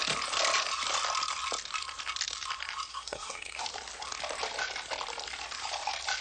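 Cans and plastic bottles spilled from a toppled shop display clattering and rolling, with scattered small knocks over a steady hiss.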